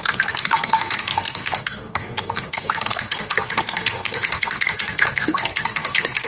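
Metal fork beating eggs and milk in a glass bowl: rapid, steady clicking of the fork against the glass over the slosh of the liquid, with a short pause a little before halfway.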